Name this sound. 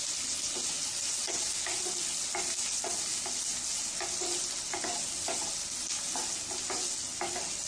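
frying onions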